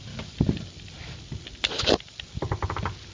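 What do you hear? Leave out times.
Handling noise.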